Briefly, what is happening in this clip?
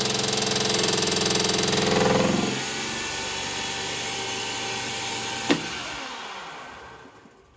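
Small metal lathe running with a polished high-rake tungsten carbide insert cutting a chrome steel spanner in a heavily interrupted cut.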